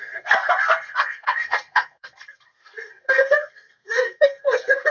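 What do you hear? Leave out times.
A person laughing hard in rapid, choppy bursts.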